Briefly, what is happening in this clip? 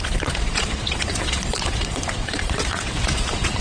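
Light rain, faint, with scattered raindrops and drips tapping at irregular intervals, a few louder single drops among them.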